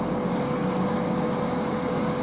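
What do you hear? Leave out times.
Ninja Foodi's air-crisp fan running with a steady whine.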